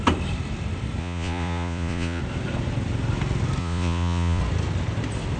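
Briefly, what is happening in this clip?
Steady low rumble of road traffic.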